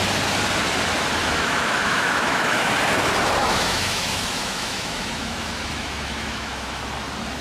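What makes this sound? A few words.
fire engine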